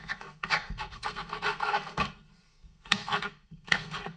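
Kitchen knife chopping chorizo sausage on a cutting board: quick runs of scraping, tapping strokes, with a short pause about halfway through.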